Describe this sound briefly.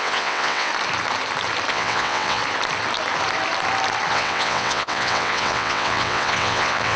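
Audience applauding: a large crowd's dense, steady clapping.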